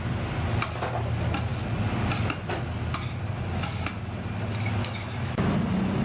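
Spatulas clinking and scraping on a flat steel griddle as yakisoba noodles are tossed: irregular sharp clinks over a steady low hum.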